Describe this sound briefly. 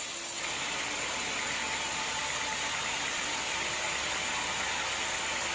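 Large band sawmill running steadily, its blade sawing through teak timber.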